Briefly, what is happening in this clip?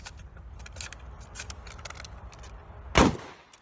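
Shotgun firing in three strings of four shots.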